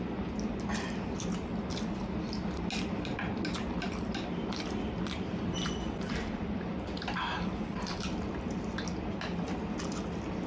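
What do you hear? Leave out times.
Close-up chewing and slurping of spicy Korean fire noodles, with many small wet mouth clicks and smacks scattered throughout, over a steady low hum.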